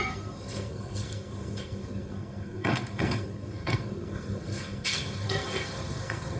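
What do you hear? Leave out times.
Metal spoon and glass tumblers clinking against an aluminium pot while lassi is ladled into glasses.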